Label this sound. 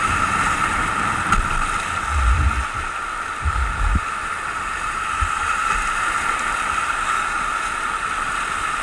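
river rapids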